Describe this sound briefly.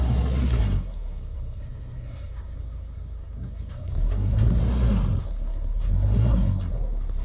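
A hatchback car's engine revving in repeated surges as it works its way out of deep mud.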